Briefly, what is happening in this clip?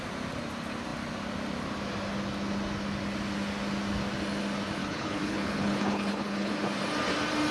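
ČD class 362 electric locomotive hauling a train of passenger coaches along the platform, getting louder as it approaches and passes.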